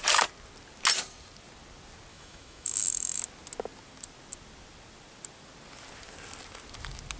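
Handling noise from a scoped AR-15 on a tripod and the shooter's gear: a short rustle about half a second in, then a sharp click, a brief hiss near the middle, and a few faint clicks as his hand works the scope's top turret.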